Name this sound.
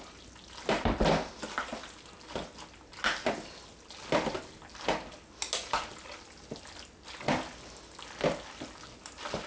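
kitchen tongs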